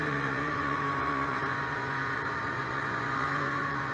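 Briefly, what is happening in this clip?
Polaris snowmobile's two-stroke engine running under way.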